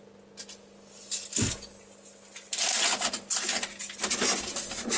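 One sharp knock about one and a half seconds in, then a run of crackly rustling and clattering of packaging as items are handled and pulled out of a cardboard box.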